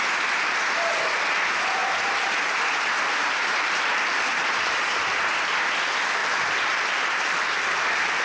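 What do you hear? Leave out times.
Theatre audience applauding.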